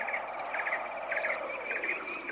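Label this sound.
chirping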